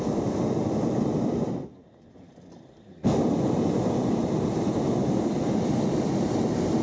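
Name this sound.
balloon burner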